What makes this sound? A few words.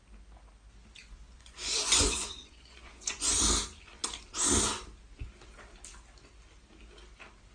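noodle slurping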